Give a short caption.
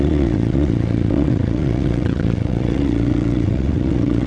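Sport ATV engine running steadily while the quad is ridden along a rocky dirt trail, heard close up from the rider's seat.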